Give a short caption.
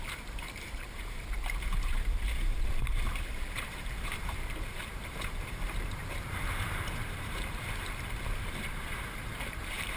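Water splashing and lapping against the hull of a small El Toro sailing dinghy under way, with light wind noise and scattered small clicks.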